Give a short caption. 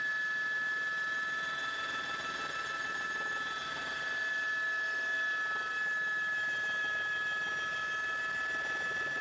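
Helicopter turbine engine and rotor heard from inside the cabin: a steady high-pitched turbine whine over a constant engine noise, as the helicopter descends to land on its pad.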